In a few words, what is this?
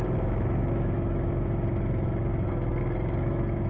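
engine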